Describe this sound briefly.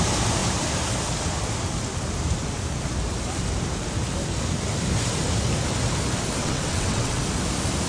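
Steady rushing noise of heavy surf breaking below sea cliffs, mixed with wind on the microphone.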